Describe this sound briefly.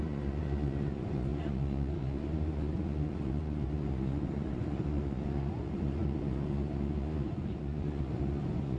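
Steady low roar inside the passenger cabin of a Boeing 747-400 descending on approach, the noise of its engines and the airflow over the fuselage.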